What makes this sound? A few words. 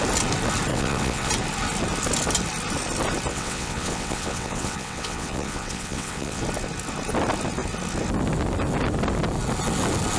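wind noise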